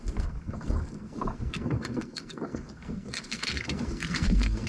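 Water lapping against the hull of a small wooden boat, with scattered light clicks and knocks from handling gear aboard and a low thump near the end.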